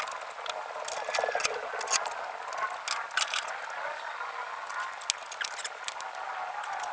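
Light, scattered clicks and scrapes of thin sheet metal being handled and clamped in a bench vise, with a long metal strip flexed by hand near the end.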